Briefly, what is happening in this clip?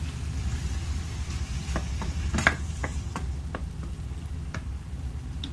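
Scrambled eggs and diced tomatoes sizzling in a non-stick frying pan while being stirred with a wooden spatula, which gives scattered sharp clicks and scrapes against the pan. A steady low hum runs underneath.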